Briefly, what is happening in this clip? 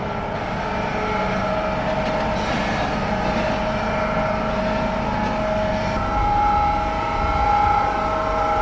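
Large hydraulic crawler excavator running steadily, its engine and hydraulics giving a constant whine, with four sharp knocks as the bucket works the dirt slope.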